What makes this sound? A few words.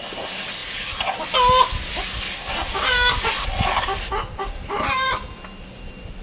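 chicken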